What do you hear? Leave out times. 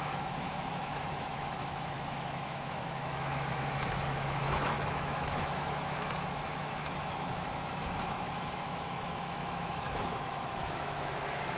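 Scania OmniLink CL94UB city bus heard from inside the passenger saloon: a steady hum of engine and running gear while driving.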